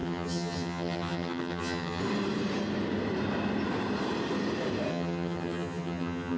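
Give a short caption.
Double-stack intermodal freight cars rolling steadily past close by: a loud, continuous rumble of steel wheels on rail, with clatter from the cars and their container loads.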